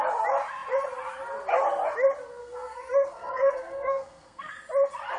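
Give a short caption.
A pack of hunting hounds baying in several overlapping voices, with drawn-out howling bays and sharper barks, as they follow a fox's trail.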